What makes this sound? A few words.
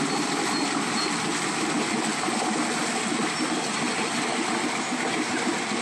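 boat motor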